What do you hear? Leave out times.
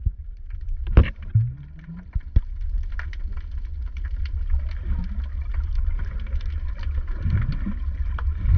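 Water noise heard underwater through a waterproof camera held below the surface: a steady, muffled low rumble of moving water.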